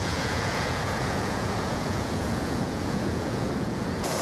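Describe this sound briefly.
Airliner jet engines at high thrust, heard close behind the aircraft as a loud, steady rushing noise, with the jet blast buffeting the microphone like strong wind.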